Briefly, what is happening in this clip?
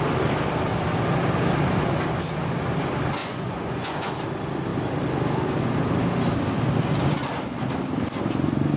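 Tour bus diesel engine running as the bus pulls slowly out into traffic.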